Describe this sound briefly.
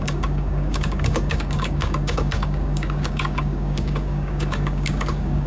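Typing on a white retro-style keyboard with round keycaps.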